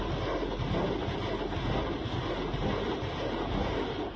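A loud, steady rushing roar with no separate blasts or shots in it, fading away at the end.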